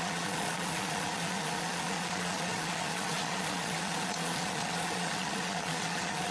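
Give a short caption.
A steady low hum, like a kitchen motor running, over the simmering of a chicken and pineapple stew in a pan, with a few light knocks of a wooden spoon against the pan as it is stirred.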